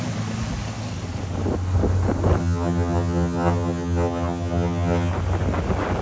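Boat engine droning steadily under way, with wind buffeting the microphone and water rushing past the hull; the wind gusts grow rougher from about one and a half seconds in.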